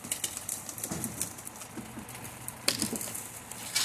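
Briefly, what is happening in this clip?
Beech logs being winched and dragged through undergrowth.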